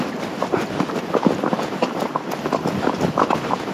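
Hoofbeats of a ridden horse on a dirt and gravel track: a quick, uneven run of short knocks, several each second.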